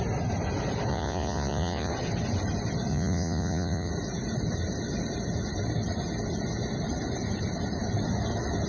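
High-pressure drain jetter running steadily, jetting water through a drain pipe clogged with iron and calcium scale.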